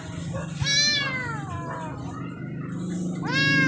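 A kitten meowing twice. The first meow, about a second in, is long and slowly falling; the second, near the end, rises sharply and then falls.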